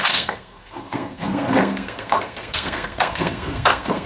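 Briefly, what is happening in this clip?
Metal barrel bolt on a wooden stable door slid open with a scrape.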